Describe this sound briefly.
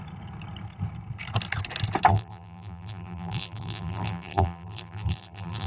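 Fat bike riding over snow.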